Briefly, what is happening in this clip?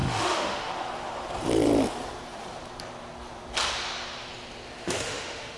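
Inline hockey play in a large, echoing rink.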